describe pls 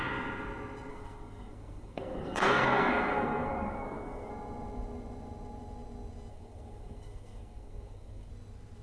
Sound effects > Objects / House appliances
A glass bottle being scraped against a metal staircase. Recorded with a Zoom H1.